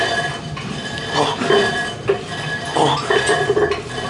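Metal weight plates clinking and rattling on a Smith machine bar, several short irregular clanks with a loud one near the end.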